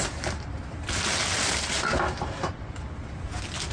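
Rustling and handling of the printer's packaging and box contents in a series of noisy bursts, with a sharper clack about two seconds in.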